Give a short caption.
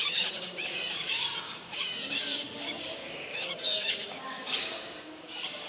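Zebra finches and other small cage birds calling.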